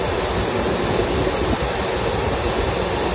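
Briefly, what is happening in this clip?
Automatic cotton candy vending machine running: a steady rushing whir from its spinning head as the arm winds cotton candy onto a stick.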